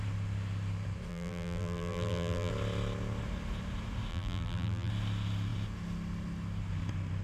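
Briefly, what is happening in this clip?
Yamaha MT-07's parallel-twin engine through an Akrapovic titanium exhaust, heard from the rider's seat at road speed over wind noise.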